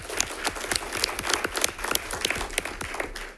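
Audience applauding: many people clapping together, thinning out and dying away near the end.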